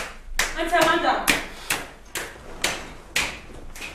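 Footsteps climbing a staircase, sharp steps about two a second, with a brief voice sounding about a second in.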